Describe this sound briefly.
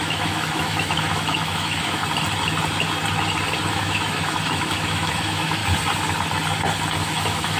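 Hot oil bubbling and sizzling steadily in a saucepan as slices of flour-coated elephant yam deep-fry.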